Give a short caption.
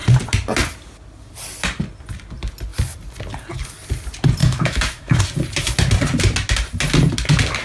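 A Boston terrier playing with a small toy on a tile floor.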